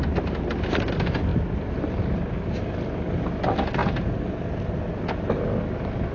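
Gulfstar 40 sailboat under way in a stiff breeze: a steady low hum with wind on the microphone, and scattered light clicks and knocks, a cluster about half a second in and another just past the middle.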